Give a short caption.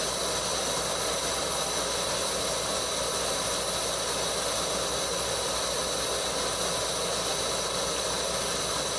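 Gas canister stove burner running at full flame, a steady roar, heating water in a steel USGI canteen cup toward the boil.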